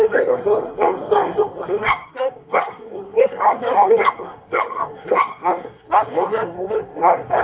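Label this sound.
dogs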